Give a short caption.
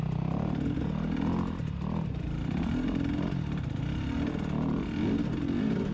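Dirt bike engine revved up and down in short bursts, the pitch rising and falling as the throttle is worked under load over a rough, technical trail section.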